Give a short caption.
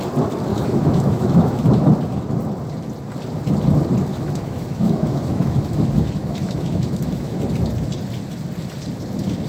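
Thunder with steady rain.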